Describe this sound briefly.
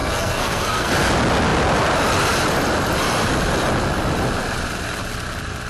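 RC rally car driving on pavement, heard from its onboard camera: a loud, harsh rush of tyre, drivetrain and wind noise.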